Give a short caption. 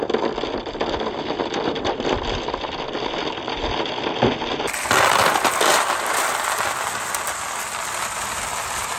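Hundreds of glass marbles rolling and clattering down a perforated board slope between wooden rails, clinking against one another and the board in a continuous rattle.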